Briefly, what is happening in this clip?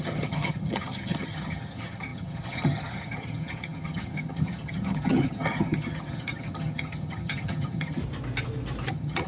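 Howard Miller 613-303 wall/mantle clock's pendulum movement ticking faintly.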